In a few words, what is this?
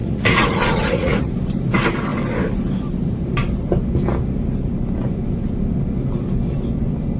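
dough kneading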